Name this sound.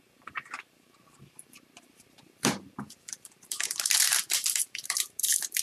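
card pack wrapper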